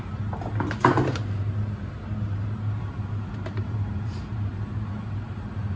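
A metal spoon clinking a few times against a saucepan and plate while sauce is spooned over ravioli, the loudest clinks about a second in. A steady low hum runs underneath.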